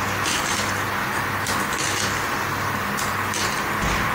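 A spatula scooping thick cream-cheese filling and lightly tapping and scraping a glass bowl: a few faint, scattered ticks over a steady low hum.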